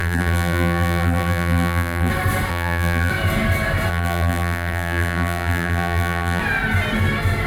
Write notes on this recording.
Firework, Traditional temple festivals, Binaural recordings, Sony PCM D50 + Soundman OKM II, ( Sound and Taiwan - Taiwan SoundMap project / SoundMap20121115-3 )